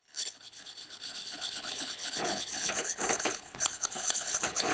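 Sharpening stone rubbed in quick repeated strokes along the steel blade of pruning shears, a gritty scraping that fades in during the first second or two and then keeps going.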